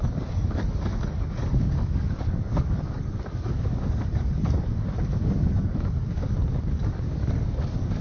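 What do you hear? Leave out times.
Strong wind buffeting a camera microphone, mixed with the steady rush of a windsurf board moving over the water. The noise is dense and deep, with constant small fluctuations.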